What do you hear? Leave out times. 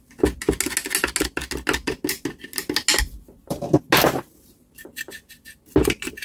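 A small brush scrubbing and scratching over the saw's metal guard and gear housing, with scattered clicks and taps.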